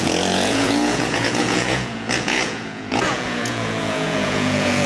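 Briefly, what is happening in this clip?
Honda CRF450 dirt bike's 450 cc four-stroke single being ridden hard, the revs rising and falling over and over as the rider accelerates and backs off.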